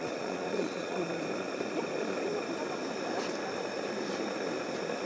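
Indistinct overlapping voices of several people talking, over a steady hiss.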